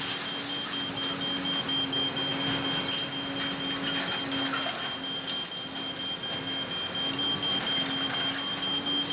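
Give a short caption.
Komatsu PC350 excavator's engine running steadily while its demolition attachment crunches and tears through broken building framing, sheeting and debris, with scattered cracks and clatters.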